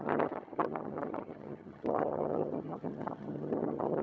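Gusty wind noise on the microphone, surging and easing in uneven bursts.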